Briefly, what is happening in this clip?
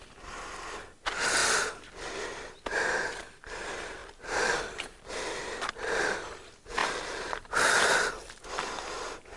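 A person panting hard, out of breath from climbing a steep hill path.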